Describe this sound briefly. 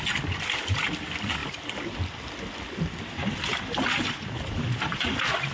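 Water sloshing and splashing in an uneven way, with scattered short splashes and knocks.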